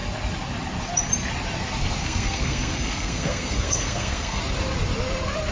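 Small amusement-park ride train running along its narrow-gauge track with a steady low rumble, a few short high chirps over it.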